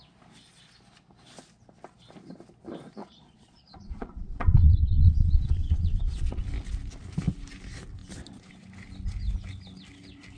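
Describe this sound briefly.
Handling noise from a new spin-on oil filter being fitted by gloved hands: scattered light clicks and knocks.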